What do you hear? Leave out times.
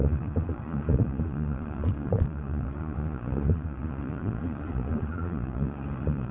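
Local electric train running at speed, heard from inside the carriage: a steady rumble of wheels on the rails with frequent small rattles and clicks from the car.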